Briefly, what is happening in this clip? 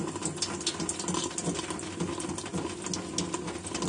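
Cat lapping water straight from a running tap: rapid, irregular wet tongue clicks over the steady trickle of the faucet stream.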